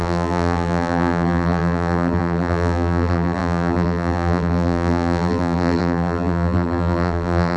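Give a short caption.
Onboard recording from a small fixed-wing model plane in flight.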